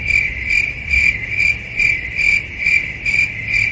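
A cricket chirping steadily: short high chirps repeating evenly, about two a second.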